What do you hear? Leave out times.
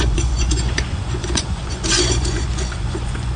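Light metallic clinks and rattles of bolts and steel brake-mount parts being handled and fitted.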